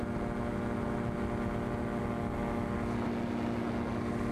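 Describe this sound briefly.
Aerolite 103 ultralight's engine and propeller running steadily in level flight, a constant droning hum that holds an even pitch throughout, heard from the open cockpit.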